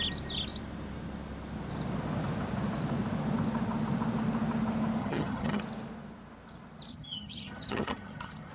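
Birds chirp over a low steady hum, then a car door shuts with a solid thud about five seconds in. A second, smaller clunk follows near the end as the gear selector is moved.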